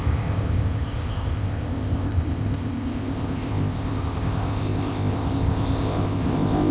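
A steady low mechanical rumble that grows louder about five seconds in.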